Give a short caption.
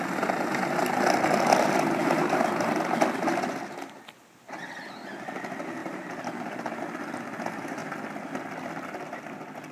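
A small dune buggy's motor running steadily.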